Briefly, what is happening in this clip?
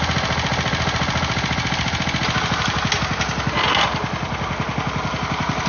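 Honda F510 tiller's 5-horsepower engine running steadily.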